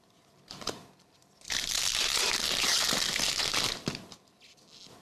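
Plastic-foil wrapper of a Select AFL Legacy trading card pack being torn open and crinkled for about two seconds, starting about one and a half seconds in.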